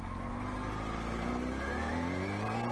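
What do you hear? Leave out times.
Kawasaki ZX-6R's inline-four engine pulling away and accelerating gently.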